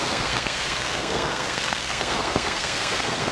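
Steady, loud rushing hiss with a faint low hum underneath: the noise of an old film soundtrack in a gap in the narration.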